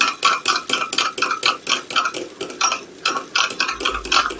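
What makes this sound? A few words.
powder trickling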